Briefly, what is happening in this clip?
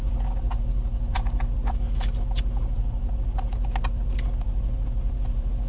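Scattered small clicks and taps of hands handling the wiring, connectors and plastic parts of a radio-controlled truck, with a few louder clicks at irregular moments over a steady low hum.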